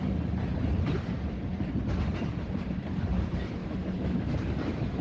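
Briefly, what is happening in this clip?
Freight train cars rolling past at a grade crossing: a steady rumble of steel wheels on the rails, with clacks at the rail joints.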